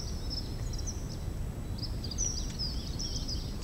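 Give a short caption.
Small birds chirping irregularly over a low, steady outdoor rumble.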